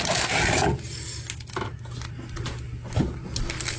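A foil trading-card pack being torn open and its wrapper crinkled, loudest in the first second, then quieter rustling and light clicks as the cards are handled.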